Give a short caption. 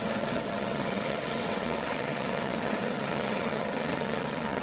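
Medical helicopter's turbine engine and rotor running steadily while it sits on the ground, a steady whine over a low rotor rumble.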